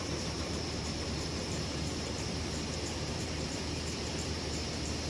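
Combine harvester running steadily while its unloading auger pours paddy into a trailer: a loud, constant machine drone with a thin, steady high whine over it.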